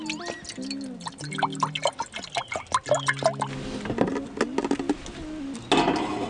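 Water poured into a stainless steel saucepan for a couple of seconds, splashing and filling, then a few light clicks as the pot goes onto the grate of a two-burner gas camping stove. A short burst of hiss near the end.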